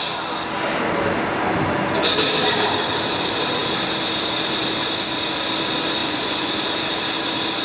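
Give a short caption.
CNC vertical lathe turning a wheel hub, a steady hiss of coolant over the running machine with a steady tone underneath.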